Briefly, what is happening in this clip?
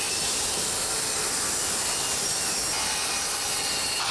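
Handheld circular saw cutting through plywood shed siding, running steadily under load with a whining blade whose pitch wavers slightly.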